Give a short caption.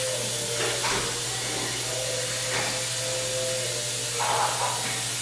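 Steady hiss with a low hum, broken by a few short clicks of metal surgical instruments as a gingival graft is sutured.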